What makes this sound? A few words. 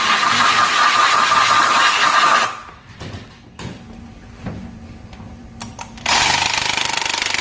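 impact driver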